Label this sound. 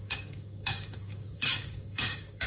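utensil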